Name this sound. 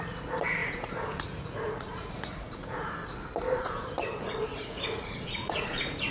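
knife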